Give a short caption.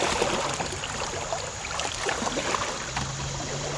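Shallow river water splashing and swirling around a person's legs as he wades and guides a canoe against the current.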